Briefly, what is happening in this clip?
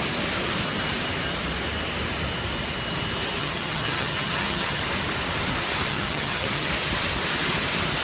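Vehicle driving through deep floodwater: a steady, loud rush of water and engine noise, with a thin high whine running through it.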